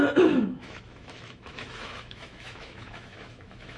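A short vocal sound with wavering pitch at the start, then a run of irregular crackly, wet clicks from close-up eating of snow crab legs in sauce.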